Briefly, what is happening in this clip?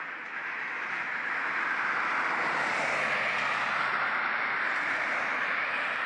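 Road traffic passing on a city street.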